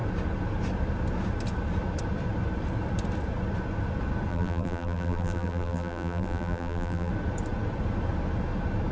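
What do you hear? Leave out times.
Steady low rumble inside a parked car's cabin, with a faint steady high tone, and scattered faint crunchy clicks of someone chewing a chocolate chip cookie.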